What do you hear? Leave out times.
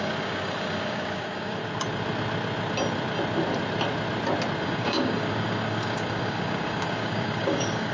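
TYM tractor's diesel engine idling steadily, with scattered sharp metal clanks from the three-point hitch being connected.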